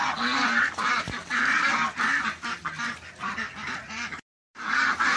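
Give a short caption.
A flock of domestic ducks quacking continuously in a dense overlapping chorus as a herding dog pushes them around.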